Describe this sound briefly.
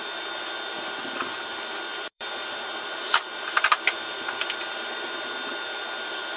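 A steady whirring drone, like a machine running.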